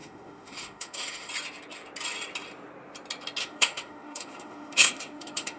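Irregular metal clicks and scrapes as the adjustment bolts and nuts on a microwave dish antenna's pole-mount bracket are loosened and worked by hand. The loudest click comes about five seconds in.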